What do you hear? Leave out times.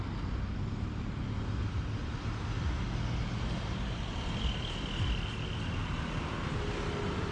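Road traffic: vehicle engines and tyre noise running steadily, with a continuous low rumble.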